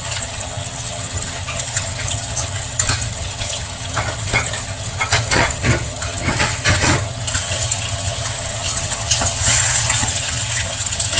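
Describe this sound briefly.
Eggs frying in hot oil in a nonstick pan, sizzling and crackling, with a metal spoon and spatula scraping and clicking against the pan as the eggs are turned.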